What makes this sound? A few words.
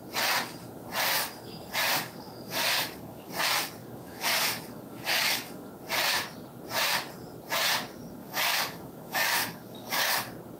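fur rubbing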